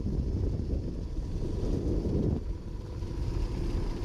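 Wind buffeting the microphone: a loud, uneven low rumble, with a faint steady tone underneath.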